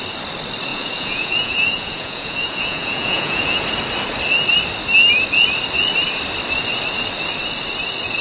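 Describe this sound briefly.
A summer-night chorus of crickets and other insects: a steady high trill, a regular pulsing chirp just above it, and shorter irregular chirps a little lower in pitch.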